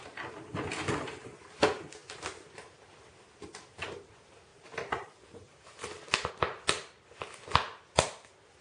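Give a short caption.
A Siberian husky puppy and a ferret scuffling at play.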